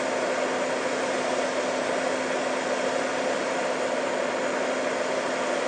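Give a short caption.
Fire engines running steadily at the scene: a constant rushing mechanical noise with a steady low hum from the apparatus engines and pumps.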